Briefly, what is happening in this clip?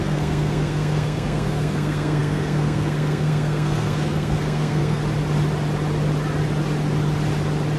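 A steady low hum with a faint even hiss behind it, unchanging throughout.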